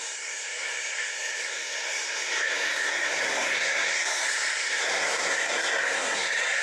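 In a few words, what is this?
4x4 engine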